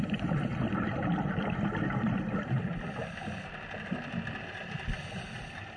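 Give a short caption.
Scuba diver breathing through a regulator underwater.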